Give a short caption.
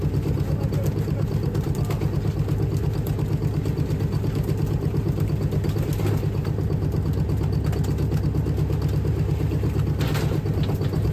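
A fishing boat's engine running steadily, a constant low drone with a fast even throb.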